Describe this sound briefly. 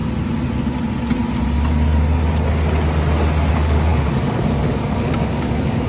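Volumetric concrete mixer truck running steadily with its engine and hydraulically driven mixing machinery working, as concrete is mixed and discharged down the chute.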